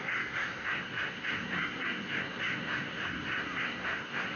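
HO scale model steam locomotive's sound decoder playing a steady chuffing, a rhythmic hiss at about three chuffs a second as the engine runs.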